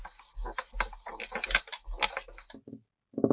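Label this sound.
cotton pad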